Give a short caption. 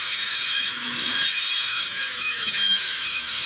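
Table saw ripping a thin sheet of 6 mm plywood: a loud, high-pitched cutting noise from the blade.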